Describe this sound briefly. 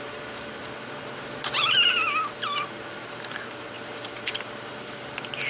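A cat meowing.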